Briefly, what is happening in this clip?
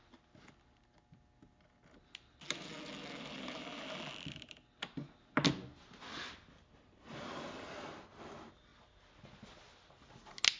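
Milwaukee Fuel impact driver driving screws through the saw fence into a plywood sacrificial fence.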